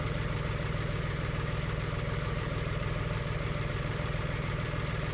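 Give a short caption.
John Deere 5050D tractor's three-cylinder diesel engine idling steadily.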